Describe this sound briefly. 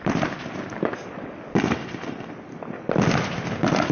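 Aerial fireworks bursting overhead.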